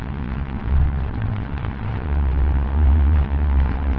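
Steady rain pattering with scattered drips, over a low rumble that swells from about a second in and eases near the end.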